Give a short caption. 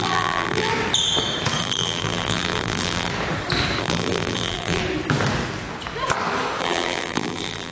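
Volleyballs being played in a sports hall: many sharp hand contacts and bounces on the hall floor, ringing in the large room, with girls' voices calling between them.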